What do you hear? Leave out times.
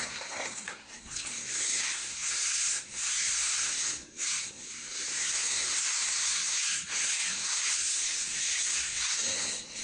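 Hand scrubbing on a foam mattress's cloth cover: repeated long, hissing rubbing strokes, pausing briefly a few times.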